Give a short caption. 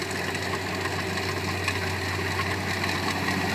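Kubota DC70 Plus rice combine harvester running under load as it cuts and threshes: a steady diesel engine hum under the rattle of its header and threshing machinery.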